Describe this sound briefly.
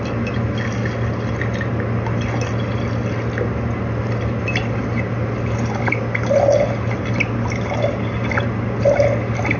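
Hydrogen peroxide trickling and dripping from a plastic bottle into a glass mason jar.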